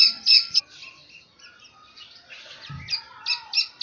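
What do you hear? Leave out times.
Grey francolin chicks peeping.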